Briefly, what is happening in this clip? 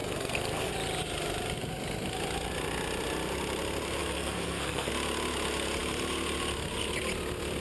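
Go-kart engine running under load, heard from on board. Its pitch rises and falls repeatedly as the throttle opens and closes through the corners.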